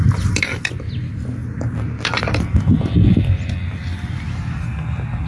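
Smooth river pebbles crunching and clinking underfoot and as they are handled, with three sharp clicks of stone knocking on stone: about half a second in, midway, and near the end.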